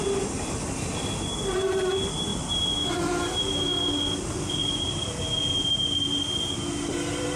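Express train coaches rolling past on a curve, their steel wheels squealing in a string of long, high-pitched screeches over the steady rumble of the train.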